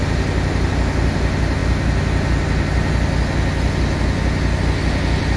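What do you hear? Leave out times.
Diesel engine of a 2007 Wirtgen W1900 cold milling machine running.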